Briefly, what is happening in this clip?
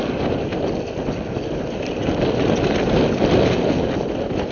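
Mountain bike (a 2006 Mongoose Black Diamond) riding down a dry dirt trail: a continuous rough rumble of tyres over dirt and rocks, with the bike rattling.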